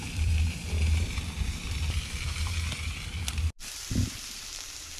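Raw meat sizzling loudly in a small skillet set on a grill over hot coals, starting abruptly about three and a half seconds in. Before that there is only quieter outdoor noise with a low rumble.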